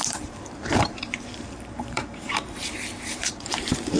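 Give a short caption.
Trading cards and clear plastic sleeves handled by gloved hands.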